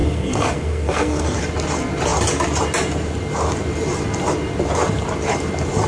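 Wooden spatula stirring a watery urad dal flour mixture in an aluminium kadai: faint, irregular scrapes and light taps against the pan, over a low steady hum.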